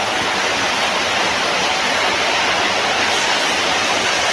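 Heavy rain falling, a steady even rushing hiss.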